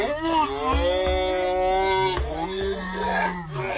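Loud, drawn-out vocal cries from teenagers: a high held note for the first two seconds or so, then a lower held one that falls away near the end.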